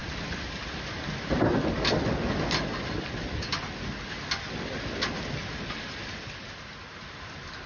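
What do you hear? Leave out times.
Heavy rain falling steadily, with single drops tapping close by, and two rolls of thunder.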